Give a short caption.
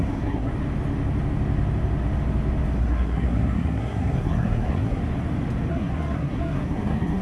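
Cabin sound of a Hino Blue Ribbon City Hybrid diesel-electric city bus under way: a steady low engine and road rumble.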